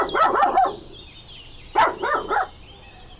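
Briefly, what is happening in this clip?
A string of farm-animal calls one after another with short gaps.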